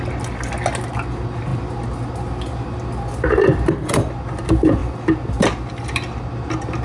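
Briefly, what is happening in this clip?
Milk-and-cream mixture poured from a glass jar into the freezer bowl of a Donvier hand-crank ice cream maker, with knocks and clatters of the jar and plastic parts being handled as the lid and crank are put on.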